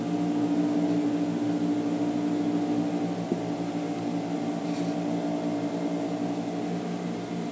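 Steady low background hum made of several held tones, with a single faint click about three and a half seconds in.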